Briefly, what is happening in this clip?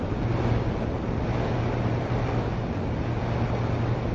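Onboard sound of a Multiplex TwinStar RC plane in flight: its two electric motors and propellers give a steady low drone, with wind rushing over the microphone.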